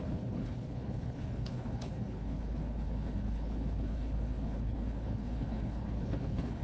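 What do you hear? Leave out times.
Diesel engine of a MAN Lion's City G articulated bus running, a loud steady low drone.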